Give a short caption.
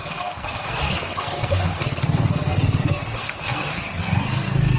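Motorcycle engine running as the bike rides a rough dirt trail, with rattling and clatter over the bumps.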